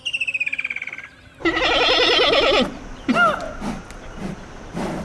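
Giant panda bleating: a fast rattling trill, then one loud, wavering, goat-like bleat about one and a half seconds in, and a shorter call a second later.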